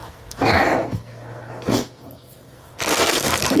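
A couple of faint, brief rustles, then about three seconds in a plastic shipping bag crinkling loudly as it is handled.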